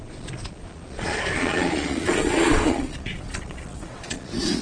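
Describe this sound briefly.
Workbench handling sounds: a ruler and a strip of leather being set down and slid into place on a cutting mat.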